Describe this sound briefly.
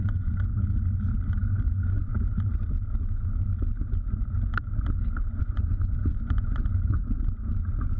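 Wind and riding noise on a mountain biker's camera microphone while descending a dirt singletrack: a steady low rush with a mid-pitched buzz, broken by frequent small rattles and knocks from the bike over the rough trail.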